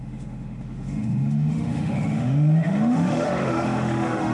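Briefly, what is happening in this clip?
Lifted Chevrolet Silverado Z71 pickup's engine revving hard as the truck pushes through shallow pond water over clay, its tyres spinning and throwing spray.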